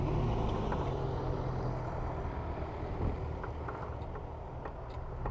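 Off-road 4x4's engine running at low revs, its note steady at first and fainter after a couple of seconds, with scattered clicks and knocks.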